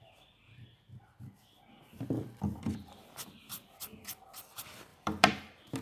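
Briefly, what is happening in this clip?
Rubber eraser scrubbing pencil lines off paper.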